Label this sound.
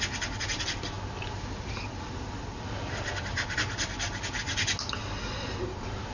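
paintbrush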